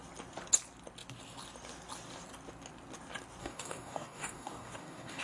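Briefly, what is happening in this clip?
A person chewing and biting food close to the microphone, with wet mouth clicks and smacks throughout.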